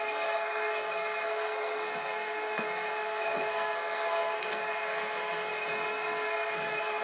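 Steady machine hum, several constant tones over an even hiss, with a few faint clicks as the LED light is handled in its cardboard box.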